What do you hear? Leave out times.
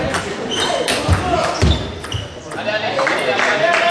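Table tennis ball clicking off the bats and the table in an uneven series during a rally, in a large hall, with people talking in the background.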